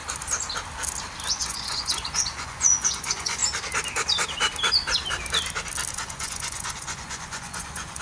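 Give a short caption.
Dog panting fast and steadily, close by.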